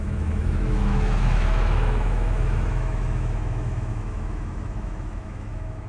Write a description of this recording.
Standing in front of Patati Patata